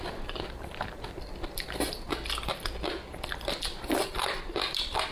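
Close-miked chewing with crisp, irregular crunches as a person eats spicy shredded papaya with rice porridge; the crunches come thicker in the second half.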